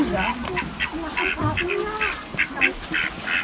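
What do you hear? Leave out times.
A flock of waterfowl on a pond calling: many short calls in quick succession, with faint voices underneath.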